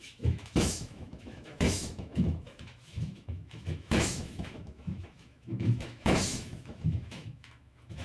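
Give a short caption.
Gloved punches and kicks landing on a free-standing heavy punching bag, coming in irregular flurries of two to four hits with short pauses between.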